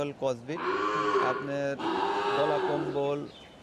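Cow mooing twice, two long, loud calls of about a second each, the first starting under a second in and the second about two seconds in.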